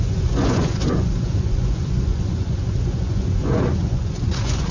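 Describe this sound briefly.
Cabin noise of a Hyundai Ioniq 5 battery-electric car driving on a rain-soaked road, with no engine note. It is a steady low tyre and road rumble under a hiss of rain and water spray.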